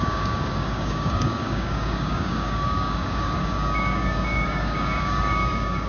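Trains moving through the platform: a steady rumble with a constant whine, joined from about four seconds in by a higher, broken squeal that comes and goes.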